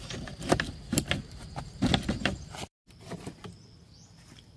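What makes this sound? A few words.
insects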